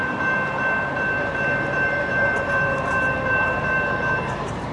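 Multi-chime air horn of an approaching Norfolk Southern GE ES40DC locomotive sounding one long blast of several steady tones at once. It cuts off about four and a half seconds in.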